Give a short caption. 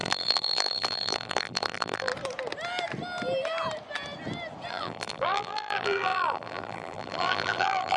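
Spectators and coaches shouting and cheering from the sideline of a youth football game.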